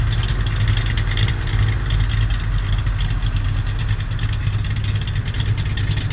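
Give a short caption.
1974 Honda XL250's single-cylinder four-stroke engine running as the motorcycle rides along in traffic, with wind noise.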